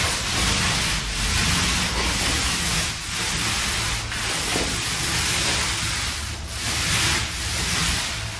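Paint roller with a half-inch nap rolling eggshell paint onto a drywall wall: a faint hissing rub that swells with each stroke, roughly once a second.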